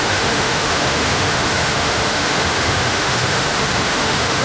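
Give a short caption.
Steady rushing of flowing water, an even hiss that holds one level throughout with no breaks or distinct events.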